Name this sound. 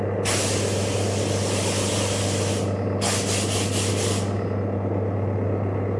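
spray gun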